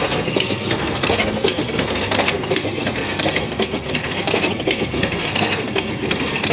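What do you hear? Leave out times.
Automatic electrical transformer assembly machine running: a dense, continuous clatter of rapid clicks and rattles from its mechanisms over a steady running noise.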